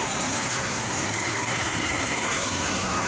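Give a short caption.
Street traffic noise.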